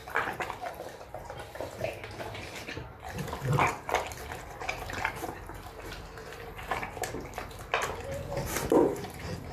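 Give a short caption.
Rottweiler eating raw meat from a stainless steel bowl: wet chewing and slurping with irregular clicks and knocks of teeth and food against the metal bowl.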